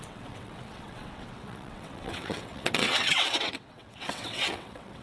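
Covered inflatable dinghy scraping and rubbing against the dock and the boat's hull as it is lifted aboard. It is loudest in two rushes of scraping, a long one a little before halfway and a short one about a second later.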